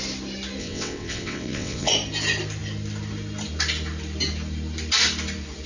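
Metal cooking utensils and pans clinking and clattering, with a sharp clink about one and a half seconds in and a louder one about four and a half seconds in, over a steady low hum.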